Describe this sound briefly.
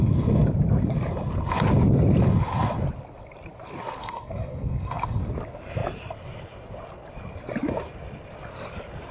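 Wind on the microphone and water slapping against a small outrigger boat at sea, with irregular low knocks.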